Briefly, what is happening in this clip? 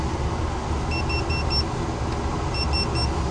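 Short high beeps from a non-contact voltage tester held against the furnace's inducer motor wiring.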